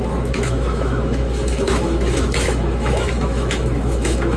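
A paper sack of granulated sugar being opened and handled, its paper crackling in a few sharp, scattered crinkles, over a low steady hum.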